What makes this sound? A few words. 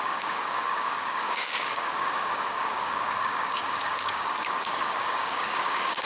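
fish splash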